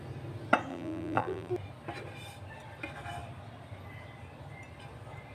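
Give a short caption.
Spatula scraping and knocking against a frying pan as cooked food is emptied into a bowl.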